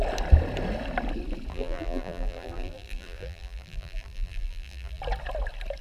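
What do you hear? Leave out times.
Muffled underwater sound picked up by a submerged action camera: a steady low rumble of moving water with scattered clicks and gurgling bubbles.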